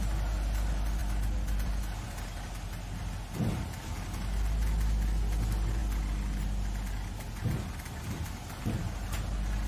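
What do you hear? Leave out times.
A London bus on the move, heard on board.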